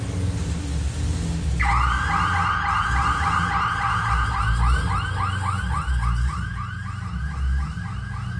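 BMW E90 M3's S65 V8 engine running at its fast, loud cold-start idle. About one and a half seconds in, a parked car's alarm starts: a warbling tone repeating about three times a second, set off by the noise of the engine.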